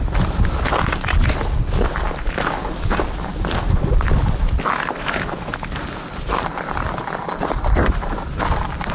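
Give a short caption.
A hiker's footsteps on a rocky dirt trail, a steady run of irregular steps, over a low rumble on the microphone.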